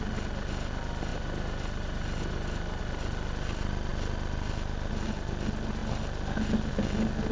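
A steady, even low machine hum, like a motor running continuously.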